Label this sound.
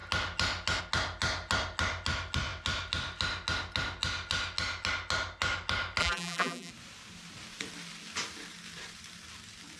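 hammer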